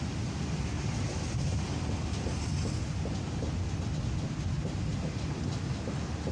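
Heavy rain falling in strong wind: a steady loud rush, with a low, uneven rumble of wind buffeting the microphone.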